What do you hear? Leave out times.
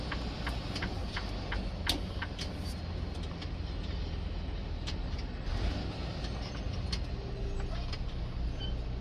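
Semi truck's diesel engine running with a steady, deep rumble.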